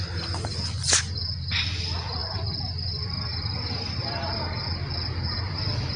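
Crickets chirping, a steady high trill throughout over a low, even rumble, with one sharp click about a second in.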